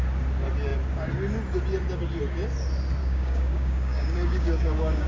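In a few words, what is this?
car engine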